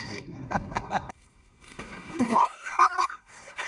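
A quick run of short, high animal calls, each rising and falling in pitch, loudest just past the middle. Before them comes about a second of noisy sound with a few knocks that cuts off suddenly.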